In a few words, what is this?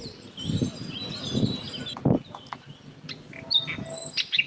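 birds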